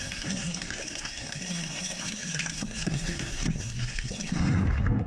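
Underwater camera sound: steady muffled water noise with scattered sharp clicks as a speared hogfish is handled on the spear shaft. A louder low rush comes about four and a half seconds in, then the sound fades out near the end.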